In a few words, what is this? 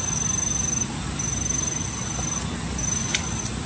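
insect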